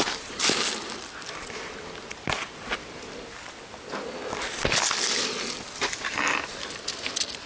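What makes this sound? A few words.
dry leaves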